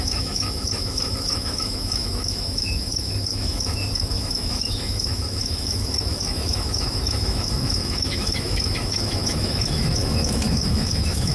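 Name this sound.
insect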